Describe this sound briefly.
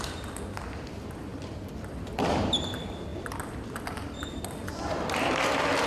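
Plastic table tennis ball ticking sharply and repeatedly on the table and paddles, with a few heavier thuds.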